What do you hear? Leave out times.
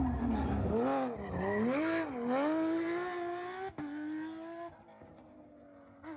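Rally cars at full stage pace, engines revving hard and pitch sweeping up and down with gear changes and lifts.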